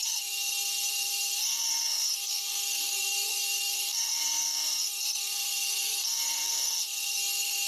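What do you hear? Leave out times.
Milling machine spindle running with an end mill cutting a radius into a metal workpiece on a rotary table.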